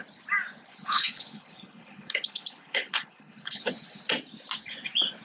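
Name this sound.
hand tools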